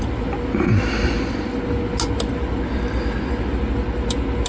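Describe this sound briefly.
Lock pick working the pins inside an ABS Avocet cylinder lock: a handful of small, sharp metallic clicks scattered irregularly.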